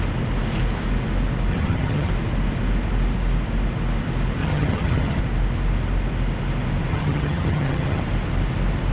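A heavy diesel truck engine idling: a steady, even low rumble.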